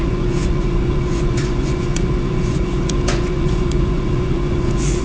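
A steady low hum with a thin constant tone in it, and a few faint short scratches of a pencil on sketch paper.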